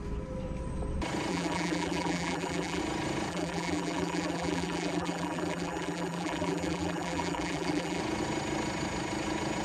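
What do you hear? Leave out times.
Farm tractor engine running steadily at a constant speed while the front-end loader holds a round hay bale.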